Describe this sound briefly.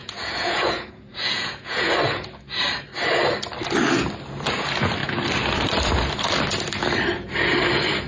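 A person blowing short puffs of breath onto wet acrylic paint, again and again, with breathing between the puffs.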